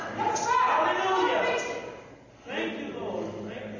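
Speech: a man talking, at a lower level than the sermon around it, with a short pause about two and a half seconds in.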